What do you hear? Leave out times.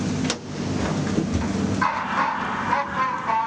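Mine shaft cage travelling in the shaft.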